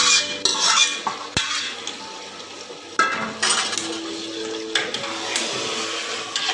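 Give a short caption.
Flat metal ladle scraping and knocking against aluminium cooking pots while yogurt is stirred into chicken.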